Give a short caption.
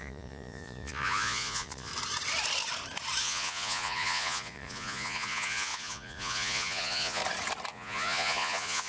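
Toy remote-control cars driving on a dirt path: their small electric motors and gearboxes running with a steady whine, and tyres scrabbling over the grit.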